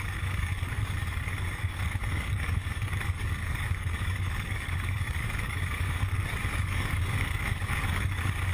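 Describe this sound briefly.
Suzuki Boulevard C50's 805 cc V-twin engine running steadily at cruising speed, with wind rushing over the helmet camera.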